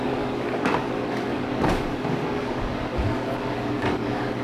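Steady machine hum, with a few light knocks and clicks as things on top of a sheet-metal freeze dryer cabinet are handled.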